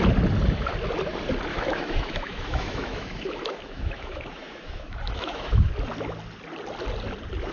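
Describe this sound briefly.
Gusty wind buffeting the microphone, with water sloshing around the legs of someone wading a river.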